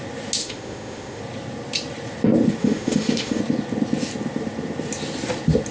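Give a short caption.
Hand screwdriver turning screws into a 3D-printed plastic microscope stage, with small sharp clicks and knocks. There is a cluster of clicks early on.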